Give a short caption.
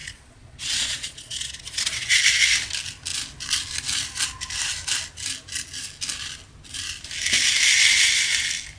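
Crystal diamond-painting drills rattling and clinking in a plastic tray and box, with irregular small clicks and taps as drills are picked up and pressed onto the canvas.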